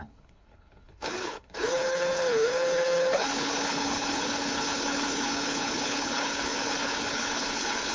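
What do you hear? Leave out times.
Small handheld power drill with a 1.5 mm bit drilling a pin hole.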